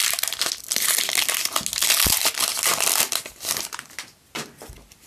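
Foil wrapper of a Pokémon trading card booster pack crinkling as it is torn open and the cards are pulled out. The crackle is busiest in the middle and dies down to faint rustles near the end.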